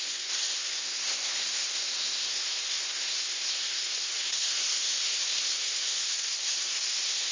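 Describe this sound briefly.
Ribs sizzling on a small tabletop grill.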